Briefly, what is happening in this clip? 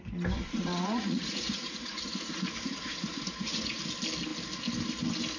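Soapy rag rubbed over a sink stopper by rubber-gloved hands, faint rubbing with small clicks.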